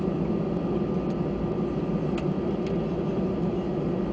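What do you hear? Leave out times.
Steady engine and cabin noise inside an Airbus A319 airliner on the ground at low power, with a faint steady whine above it.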